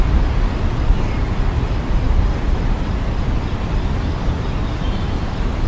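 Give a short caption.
Wind blowing across a grain field: a steady rustling hiss.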